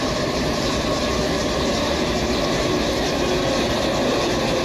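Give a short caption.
Washington Metrorail train pulling into an underground station.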